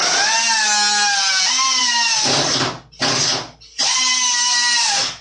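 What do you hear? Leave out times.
Air-powered cut-off tool cutting through the sheet-metal top of a steel cabinet: a high whine with a strong air hiss, its pitch sagging and recovering as the wheel bites into the metal.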